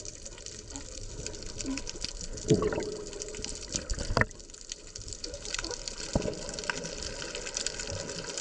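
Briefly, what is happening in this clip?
Underwater sound picked up by a snorkeler's camera: a steady muffled rush of water with scattered knocks and clicks.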